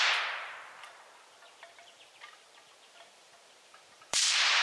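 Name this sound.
rifle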